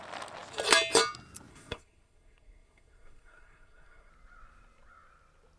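Small propane canister stove burner hissing, broken by two loud harsh sounds about half a second in. The hiss stops abruptly about one and a half seconds in, leaving a much quieter background.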